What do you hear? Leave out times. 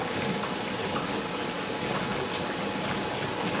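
Steady bubbling and fizzing of hydrogen-oxygen (HHO) gas from a 144-plate electrolyser cell, the gas rising through water in many small bubbles. A faint steady hum runs underneath.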